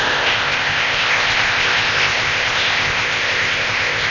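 Theatre audience applauding, a faint, even patter of many hands clapping.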